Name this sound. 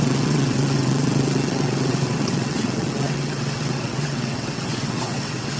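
vehicle engine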